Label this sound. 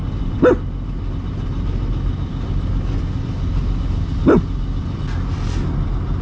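dog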